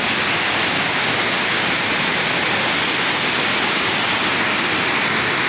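Large multi-tiered waterfall in full flow, its water pouring over stepped rock ledges in a loud, steady rush.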